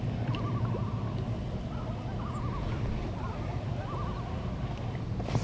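Short warbling bird calls, repeated about five times, over a steady low hum of wind and water.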